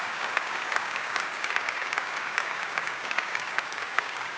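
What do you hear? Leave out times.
Audience applauding: many people clapping steadily, with single sharp claps standing out.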